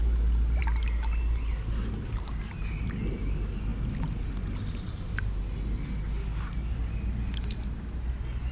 Mariborski otok, river Drava, tiny sand bay under old trees - rounded brown clouds over the footprints in the sand